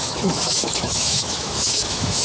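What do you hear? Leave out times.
A Preston Innovations Response XS90 carbon fishing pole being slid out and handled: bouts of rubbing and scraping as the pole sections move through the hands and over the platform, with a couple of dull knocks.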